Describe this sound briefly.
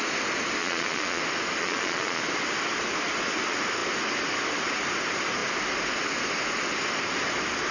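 Water pouring over a low concrete weir into a river pool.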